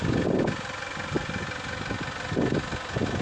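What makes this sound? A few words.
wind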